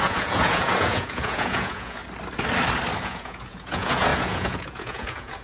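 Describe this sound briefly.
Crumpled packing paper being pulled out of a large cardboard box, crackling and rustling loudly in several surges.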